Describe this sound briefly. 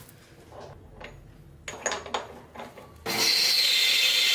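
Metal lathe turning a metal workpiece, the cutting tool giving a steady high-pitched whine.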